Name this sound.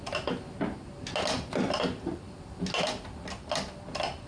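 hand tools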